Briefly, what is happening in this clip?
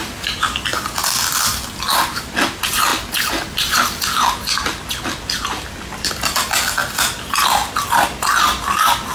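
Biting and crunching through hard coloured ice: a dense run of sharp cracks and crunching chews, close to the microphone.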